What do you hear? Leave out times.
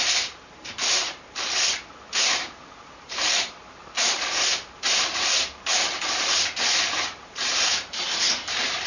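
Servos of an RC model MiG-29 jet driving its twin rudders and tailplanes through full throws.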